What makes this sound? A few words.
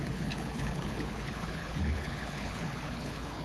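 model train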